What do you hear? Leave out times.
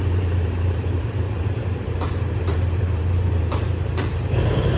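SRT GEK-class diesel-electric locomotive running with a steady low engine drone as its train moves through the station.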